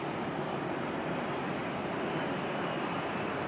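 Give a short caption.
Bombardier CRJ regional jet landing: loud, steady rushing roar of its turbofan engines and airflow.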